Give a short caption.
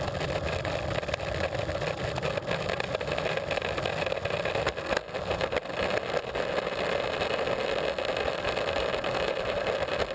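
Longboard wheels rolling fast down an asphalt street: a loud, steady rolling noise that holds unchanged throughout.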